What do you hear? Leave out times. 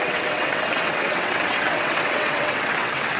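Spectators at a baseball game applauding and cheering for a batter's double.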